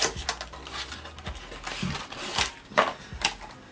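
Screen protector retail box being opened and its contents handled: an irregular run of sharp clicks and crinkling packaging, loudest about three seconds in.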